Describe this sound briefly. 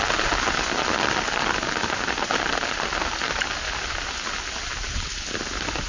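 Heavy rain drumming on an umbrella overhead and splashing on flooded pavement.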